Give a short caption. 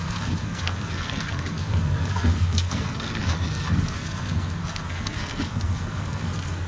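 Wind rumbling on the microphone of a bow-mounted camera on an Epic V10 Sport surfski under way.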